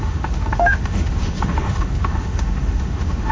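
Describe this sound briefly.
A vehicle's engine running low and steady at crawling speed, heard from inside the cab, with frequent light clicks and rattles as it rolls along a dirt track.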